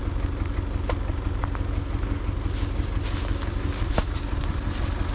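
Tractor engine idling steadily, with a few sharp knocks of stones being picked up and loaded into its trailer.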